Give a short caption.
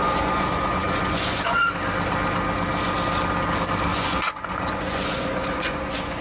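Corn pouring into a steel grain bin as it is filled, a steady rushing noise.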